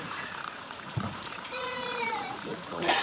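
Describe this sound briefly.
Low, indistinct voices of several people talking on and around a stage.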